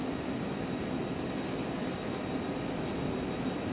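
Train running at a station platform: a steady low hum with a faint high-pitched whine, and a few faint ticks in the second half.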